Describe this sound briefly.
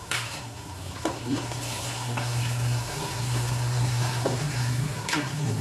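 Beef chunks in spice paste frying and sizzling in a metal pot while a metal spatula stirs them, with repeated clicks and knocks of the spatula against the pot.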